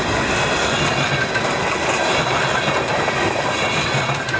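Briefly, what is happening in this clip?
Freight train boxcars rolling past: a steady rumble of steel wheels on the rails with the clickety-clack of wheels crossing rail joints.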